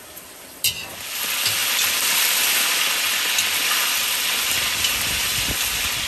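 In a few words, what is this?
frying meat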